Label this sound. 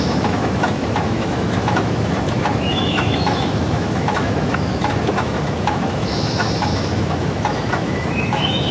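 bird song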